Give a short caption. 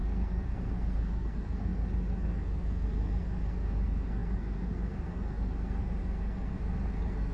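Steady low hum of a car's engine and running gear heard from inside the cabin, with no change in pitch or level.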